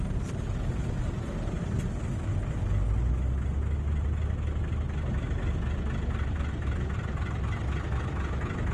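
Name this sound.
tractor engine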